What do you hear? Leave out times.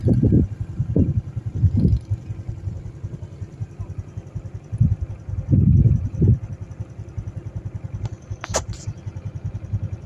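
Low, steady rumble of a vehicle in motion, heard from on board.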